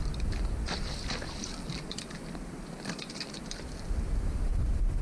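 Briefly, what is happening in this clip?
Wind rumbling on the microphone, easing off for a moment mid-way, with scattered light clicks and rattles of handling.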